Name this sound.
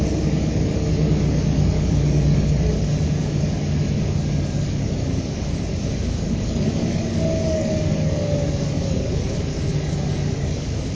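bus engine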